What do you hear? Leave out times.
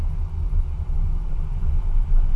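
A 2014 Toyota Tundra's 4.6-litre V8 running through a stainless-steel straight-pipe exhaust that replaces the stock muffler, as the truck drives slowly.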